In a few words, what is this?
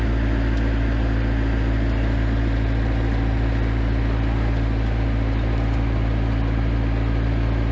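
skid steer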